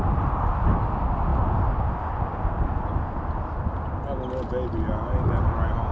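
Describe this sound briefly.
Wind rumbling steadily on the microphone over open water.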